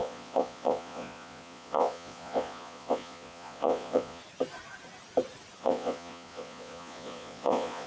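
A stylus clicking and tapping on a tablet screen while words are handwritten: light, irregular clicks, about two a second.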